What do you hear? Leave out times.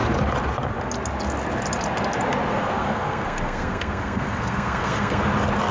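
Used engine oil pouring and splashing into a drain pan during an oil change, with the stream swelling and easing.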